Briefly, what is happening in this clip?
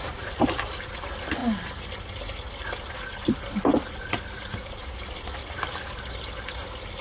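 A few light knocks and clatters of things being handled.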